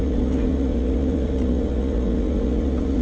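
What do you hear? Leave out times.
American Harvest 6039 corn stove running, its newly fitted blower and stirrer motors giving a steady hum over a low rumble.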